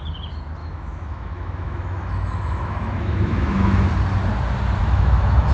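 Traffic on a busy road: a steady rumble that grows louder over the few seconds as vehicles pass. A few short bird chirps come near the start.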